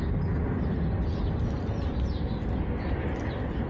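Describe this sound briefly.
Small birds chirping steadily in many short calls, over a steady low rumble.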